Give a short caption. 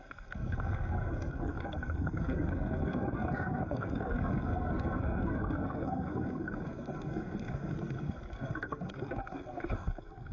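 Muffled underwater rushing and gurgling of water moving around a GoPro Hero 9 held below the surface.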